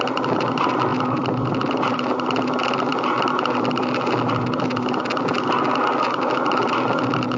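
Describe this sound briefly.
Motorcycle running steadily under way: an even, unbroken drone with one constant low hum and no rise or fall in engine pitch.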